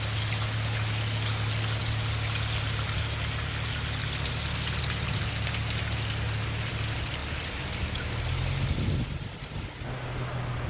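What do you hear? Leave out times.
Jeep Cherokee XJ driving, its engine a steady low hum under a dense hiss of road noise.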